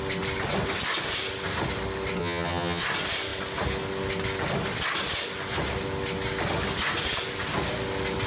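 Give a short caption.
Rotary premade-bag packaging machine running as it fills microwave popcorn bags: a steady mechanical hum with frequent short, sharp hisses of compressed air and clicks from its pneumatic actuators, repeating in a regular working cycle.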